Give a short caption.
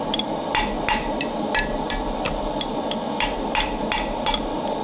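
Hand hammer forging a red-hot bar of 15 mm O1 tool steel on an anvil into a pole lathe hook.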